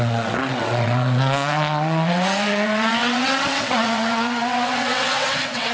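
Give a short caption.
A hillclimb race car's engine is worked hard, revving up through the gears with quick shifts that drop the pitch each time.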